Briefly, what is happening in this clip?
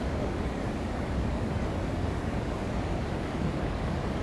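Steady, even rush of the Great Falls of the Passaic River, a broad river waterfall.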